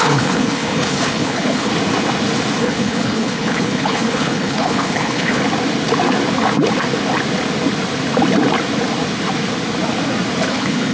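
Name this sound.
cast net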